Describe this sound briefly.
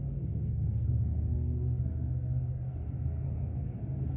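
Steady low engine rumble, like a motor vehicle running, with faint pitched hum lines over it.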